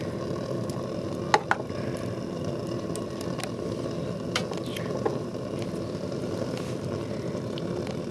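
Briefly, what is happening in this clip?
Steady low rush of a gas stove burner heating a non-stick frying pan of batter.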